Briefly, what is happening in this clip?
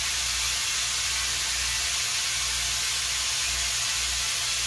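Compressed air hissing steadily through an air line into an exercise ball as it inflates, with a low uneven rumble underneath.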